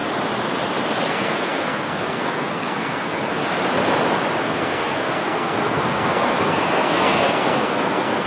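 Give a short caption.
Surf breaking steadily on a sandy beach, a continuous wash of waves that swells a little now and then. Wind buffets the microphone in low thumps.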